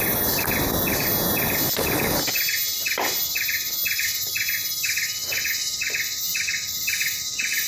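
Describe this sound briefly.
Insect chorus.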